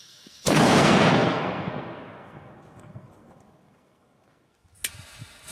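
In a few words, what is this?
firecracker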